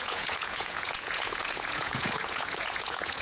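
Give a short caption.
A crowd applauding, many hands clapping together.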